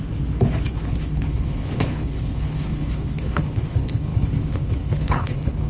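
Silicone spatula scraping and pressing clumpy ceramic glaze through a fine stainless mesh strainer to break up lumps: faint scratchy strokes, a single knock about half a second in, then a run of quick small clicks as the spatula works against the mesh in the second half.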